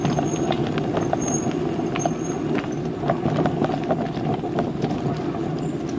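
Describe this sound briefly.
Bicycle rolling along a paved path: steady tyre and wind noise with scattered clicks and rattles.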